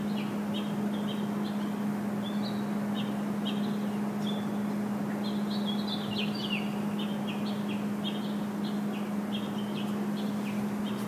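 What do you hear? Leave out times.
Songbirds singing in the trees in quick runs of short, high chirps that come in two busy spells, over a steady low hum.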